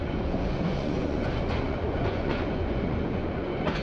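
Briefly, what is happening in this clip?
Agnibina Express passenger train of Bangladesh Railway running along the line, heard from inside a carriage: a loud, steady rumble of wheels and coaches with occasional clicks over the rail joints.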